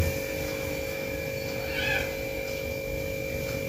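Knife cutting through a soft steamed cake, with one soft knock on the plate near the start, over a faint steady electrical hum. About halfway through there is a brief faint high squeak.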